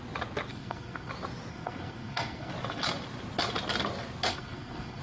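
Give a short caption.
Scattered sharp clicks and taps, uneven in spacing.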